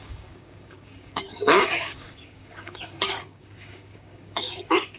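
A perforated metal spoon knocking and scraping against an aluminium wok several times while drumstick flowers are stirred in boiling water. There is a louder cough-like sound about one and a half seconds in.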